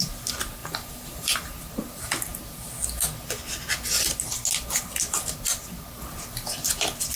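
Plastic protective wrap being peeled off a smartwatch case: a faint run of small crinkles and clicks, thickest in the middle.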